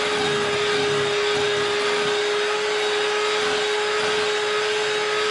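Handheld electric mixer running at a steady speed, its beaters whipping cream cheese frosting in a glass bowl: a steady motor whine over an even hiss.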